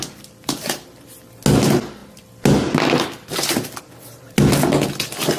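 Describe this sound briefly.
A 3-pound hammer striking a Samsung Galaxy S8 Plus over and over as it lies on a hard surface, shattering its glass.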